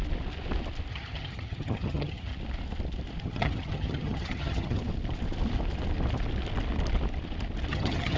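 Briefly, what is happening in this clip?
Mountain bikes riding over a rough dirt trail strewn with leaves and stones: a dense crackle of tyre and stone noise with small rattling clicks, over a steady low rumble of wind buffeting the microphone.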